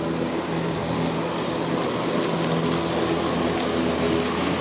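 Worx WG788 36-volt cordless electric lawn mower running in quiet mode as it is pushed across the lawn: a steady motor and blade hum with a few held tones and a high airy hiss.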